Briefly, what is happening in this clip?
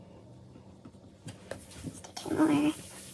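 Hands rolling and shaping soft bread dough on a countertop, with light taps and rubbing.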